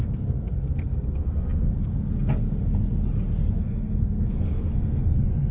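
Steady low rumble of a car running, heard from inside the cabin, with a couple of faint light clicks.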